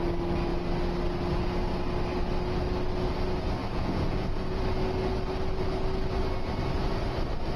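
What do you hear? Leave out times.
Meitetsu electric train running along the line: a steady rumble and rush of running noise.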